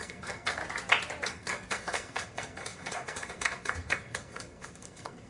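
Light applause from a small audience: scattered separate hand claps at the end of a tune, thinning out near the end.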